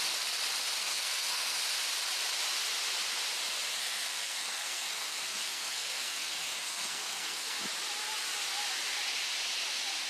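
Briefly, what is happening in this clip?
Water pouring over a small concrete spillway into a creek.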